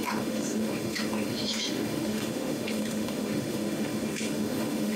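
Close-up chewing of juicy fresh pineapple: faint wet, squishy mouth sounds with scattered small clicks.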